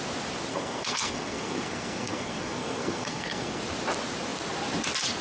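Scattered light clicks and ticks of a precision screwdriver and tiny metal screws against a Sony Vaio F series laptop's plastic bottom case while its screws are taken out, the sharpest coming as quick double clicks about a second in and again near the end.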